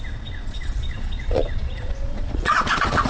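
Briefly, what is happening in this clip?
Farmyard chickens.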